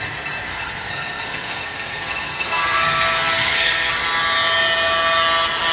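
Sound system of a model diesel passenger locomotive, an N de M F-unit, blowing its chime horn over a steady background hiss. One long blast starts about two and a half seconds in, and a second begins just before the end.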